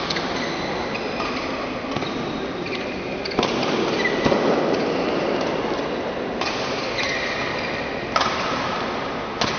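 Badminton rally: sharp racket hits on the shuttlecock, roughly one a second, with short high squeaks of court shoes between them. Steady crowd noise in a large, echoing hall runs underneath.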